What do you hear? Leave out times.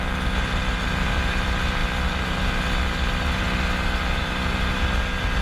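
Kolb FireFly ultralight's engine and pusher propeller running steadily in flight, holding one constant pitch throughout.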